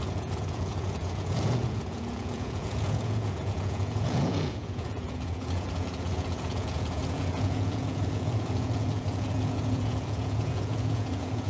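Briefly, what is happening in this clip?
Two big-tire drag race cars idling at the starting line, with a few sharp throttle blips.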